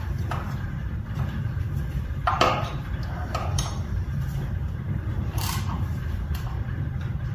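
Metal clinks and scrapes of hand tools on a tractor battery terminal as a cable clamp is worked onto a battery post that it won't grip. Scattered short knocks, the loudest about two and a half seconds in, over a steady low hum.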